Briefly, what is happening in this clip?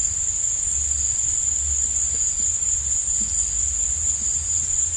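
Insects droning in a steady high-pitched chorus.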